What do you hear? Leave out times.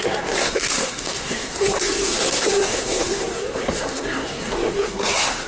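Glossy basketball trading cards being flipped and slid one over another in the hand and set onto a stack, with soft rustles and a few sharp clicks, under faint background voices.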